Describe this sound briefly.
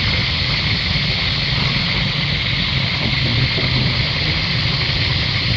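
Outdoor forest ambience: wind rumbling on the microphone under a steady high hiss.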